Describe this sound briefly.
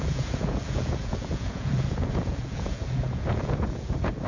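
Motor boat under way at speed, its engine a steady low drone, with wind buffeting the microphone and water rushing against the hull.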